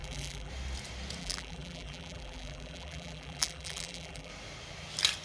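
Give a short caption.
Light clicks and rattles of a broken LED bulb's pieces being handled, the LED circuit board and the cracked plastic housing knocking together.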